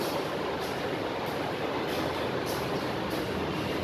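Steady background noise with a faint hiss and soft, evenly repeating high ticks.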